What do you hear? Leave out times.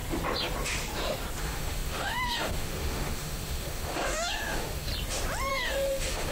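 Newborn kittens mewing.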